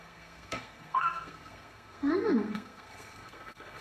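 Mouth sounds while eating: a wet click, a brief high squeak, then a short closed-mouth 'mm' of enjoyment whose pitch rises and falls.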